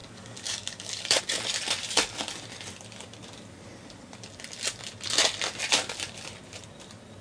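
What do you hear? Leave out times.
Foil wrappers of 2014 Panini Elite Extra Edition baseball card packs being torn open and crinkled.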